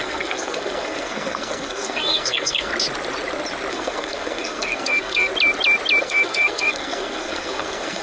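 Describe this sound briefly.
Steady rush of stream water running over a small weir.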